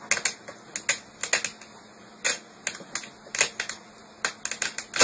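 A cat scrabbling around inside a laundry hamper: irregular scratches and clicks, with a louder burst near the end.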